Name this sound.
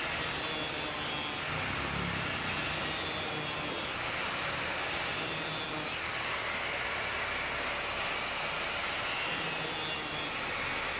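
hand tool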